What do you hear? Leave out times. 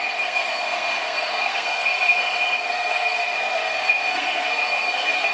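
O-gauge model freight trains rolling on track: a steady running rumble of wheels and motors.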